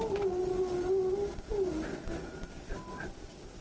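A drawn-out, voice-like tone that slides down in pitch and holds for about a second and a half, then a second, shorter downward slide.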